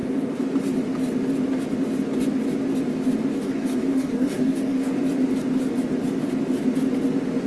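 Light, scratchy strokes of a long flat oil-painting brush dabbing paint onto a linen panel, coming and going, over a steady low hum.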